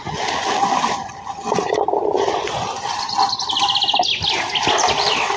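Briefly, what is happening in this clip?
Bilberry bushes rustling as a hand-held, comb-toothed berry picker is drawn through the leaves and stems, with a few light clicks.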